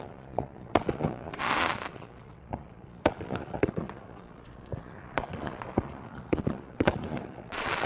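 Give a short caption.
Aerial fireworks going off: an irregular run of sharp bangs and pops.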